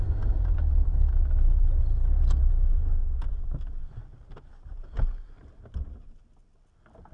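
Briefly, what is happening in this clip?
UAZ off-roader's engine running as it drives a rough forest track, with a steady drone and a low rumble.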